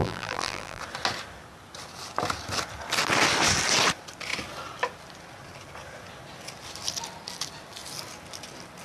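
Rustling and handling noise close to the microphone, with scattered clicks and a louder, longer rustle about three seconds in, then fainter rustles.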